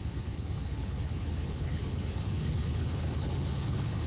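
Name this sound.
diesel locomotive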